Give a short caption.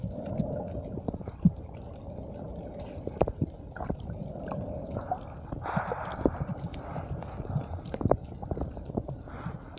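Water noise picked up by a phone microphone held underwater, with irregular sharp clicks and knocks and a couple of brief swells of hiss.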